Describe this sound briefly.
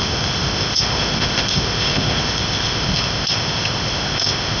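A few faint, sharp clicks of a metal latch hook being worked through yarn.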